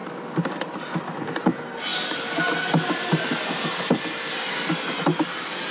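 Computer keyboard keys typed in short runs, with a few sharper single key strikes about a second apart. A steady hiss comes in about one and a half seconds in.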